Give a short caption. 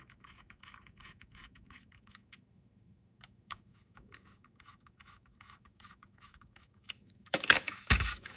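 Small screwdriver turning screws into the plastic chassis of a model locomotive, with faint clicking and scratching.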